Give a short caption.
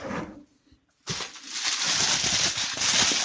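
Packaging wrap crinkling and rustling as it is handled and unwrapped, in long stretches with brief pauses.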